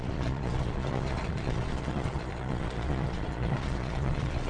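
Super Hakuto diesel express train running, heard from inside the passenger car: a steady, loud rumble of the ride with a low, even hum.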